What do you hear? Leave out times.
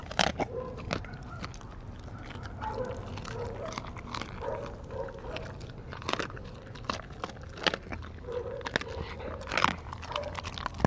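A Kelpie–German Shepherd mix dog chewing and crunching raw meat close to the microphone, with sharp, irregular crunches throughout.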